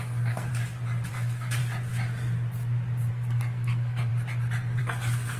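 Bulldog puppy panting with its tongue out, in a steady rhythm of quick breaths, over a steady low hum.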